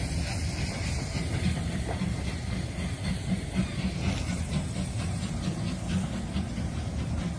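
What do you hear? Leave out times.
LMS Jubilee class 4-6-0 steam locomotive 45596 Bahamas moving slowly past at low speed, with steady steam hiss and the rumble of its wheels on the rails.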